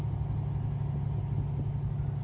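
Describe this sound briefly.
Diesel engine of a Peterbilt 389 glider semi truck heard from inside the cab while driving, a steady low drone.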